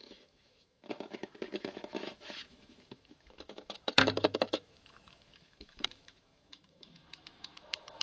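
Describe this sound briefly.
Close-up ASMR clicks and taps right at the microphone: a dense cluster of quick clicks.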